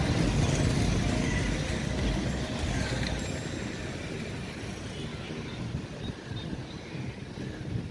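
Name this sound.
vehicle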